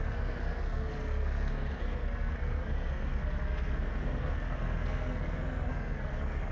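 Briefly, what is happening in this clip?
Small lift-truck driving along with its motor running steadily.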